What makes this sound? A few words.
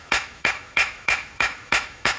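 mallet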